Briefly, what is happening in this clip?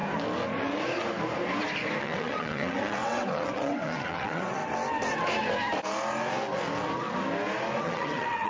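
A car doing donuts: its tyres squeal continuously with a wavering pitch as it slides. Under the squeal, the engine revs rise and fall again and again.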